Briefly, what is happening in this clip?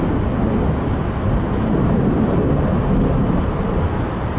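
Steady low vehicle rumble.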